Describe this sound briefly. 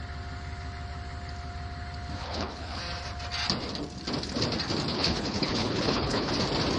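A truckload of firewood sliding and tumbling out of a pickup bed onto the ground in a long, rattling clatter of logs, with the truck's engine idling underneath.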